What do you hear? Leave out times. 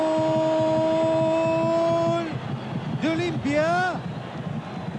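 A sports commentator's goal call.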